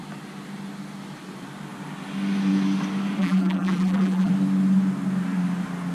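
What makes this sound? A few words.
engine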